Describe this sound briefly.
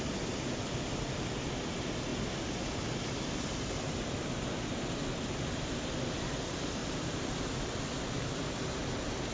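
Steady rushing of water from the stepped cascade at the head of an urban stream and the shallow stone channel below it.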